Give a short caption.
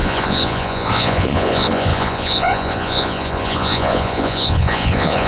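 Outdoor wildlife ambience.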